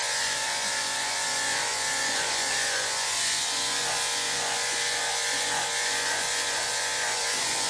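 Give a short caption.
Corded electric dog clippers running steadily with an even hum as they shave through a heavily matted coat.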